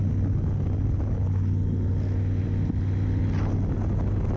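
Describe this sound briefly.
Supercharged big-block Mopar V8 of a 1952 Plymouth street drag car, running loud under way.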